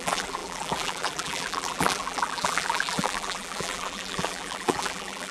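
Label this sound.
footsteps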